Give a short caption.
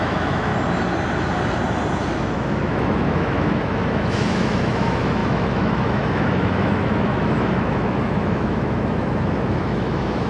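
Diesel semi trucks running and driving past, with steady engine and road noise.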